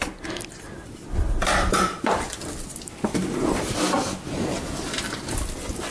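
Knife dividing sticky dough in a plastic tub: a few light clicks and knocks of the blade against the tub around two to three seconds in, over soft scraping and handling noise.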